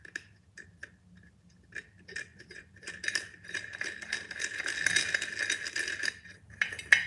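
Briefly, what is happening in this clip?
Small metal fittings clinking and scraping against a tempered glass pot lid as its handle is fitted, in scattered sharp clicks with a light ring.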